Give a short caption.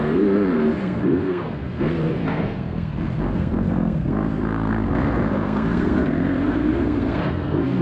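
Motocross dirt bike engine racing on the track, revving hard with its pitch climbing and dropping again and again as the rider works the throttle and shifts through the gears.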